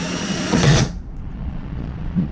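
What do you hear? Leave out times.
Electric screwdriver driving screws into a TV's plastic back cover.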